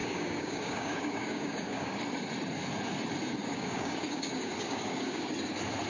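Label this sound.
diesel locomotive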